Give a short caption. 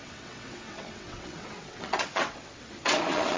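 Epson XP-4205 inkjet printer running its first initialization after new ink cartridges are fitted.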